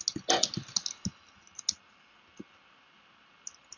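Computer keyboard keys clicking as a short question is typed: a quick run of keystrokes in the first two seconds, then a few single taps near the end.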